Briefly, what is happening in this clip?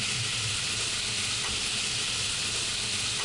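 Steamed sesame bao buns sizzling on a hot flat-top griddle: a steady hiss over a low kitchen hum, with a few light taps.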